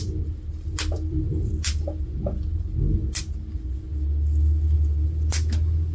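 Five sharp clicks, irregularly spaced and loudest at the very start, from the metal snap clips on the base of a hair topper being worked open and shut by hand.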